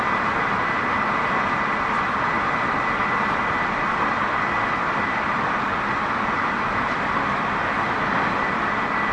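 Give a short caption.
Tobu 30000 series electric train heard from inside the car, running at a steady speed: a continuous rumble of wheels on rail with a steady high whine.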